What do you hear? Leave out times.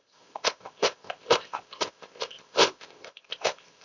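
A person chewing and crunching Korean side dishes close to the microphone.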